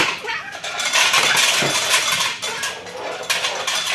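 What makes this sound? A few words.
pet bowl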